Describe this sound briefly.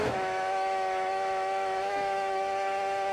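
A motorcycle engine held at steady high revs, its pitch creeping slowly upward.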